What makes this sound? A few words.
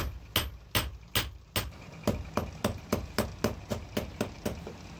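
hammer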